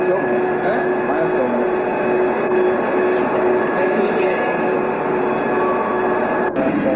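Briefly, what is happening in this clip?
London Underground train running, a continuous rumble of wheels and motors with a steady hum held throughout.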